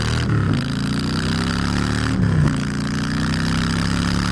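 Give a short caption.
Victory Jackpot's V-twin engine heard from the saddle while riding.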